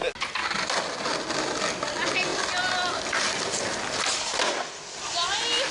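Skateboard wheels rolling on asphalt, broken by several sharp clacks of the board on the road. The loudest clack comes a little past halfway.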